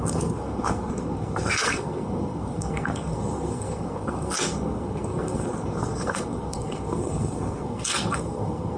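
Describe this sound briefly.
Wet sucking, slurping and biting on a peeled lemon held to the mouth.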